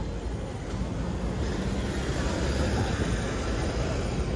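Hong Kong double-decker tram running along its tracks: a steady rumble of wheels and motor, getting a little louder about one and a half seconds in.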